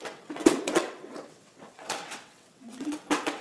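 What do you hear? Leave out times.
Baby making wet smacking and clicking noises with his mouth while sucking on his fingers: a string of short, irregular smacks.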